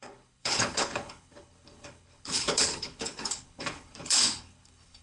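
Metal clicks and clunks from a Jeep Wrangler TJ's hood latch and its spring, worked by hand through the grille, in three short clattering bursts, the last the loudest.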